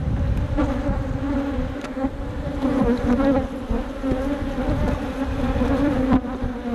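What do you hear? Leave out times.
Honey bees buzzing in a loud, steady, wavering hum around a hive opened for inspection, over a low rumble.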